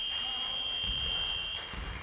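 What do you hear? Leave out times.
A basketball bouncing on a wooden gym floor during play, with voices echoing in the hall.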